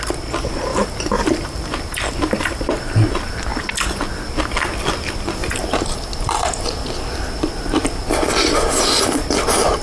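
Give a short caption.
Close-miked, wet chewing and crunching of boiled papaya stems in peanut sauce, with many small mouth clicks and smacks.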